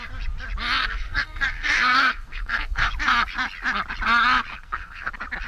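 A flock of domestic ducks quacking: a quick run of short, loud calls, one after another and overlapping.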